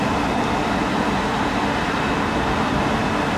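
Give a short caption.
Steady mechanical drone of trains at a railway station, with a few held tones and no sudden sounds, as a Class 66 diesel freight locomotive approaches in the distance beside a standing electric multiple unit.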